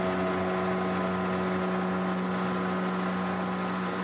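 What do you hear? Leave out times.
Milling machine running steadily as an end mill cuts a slot into steel angle.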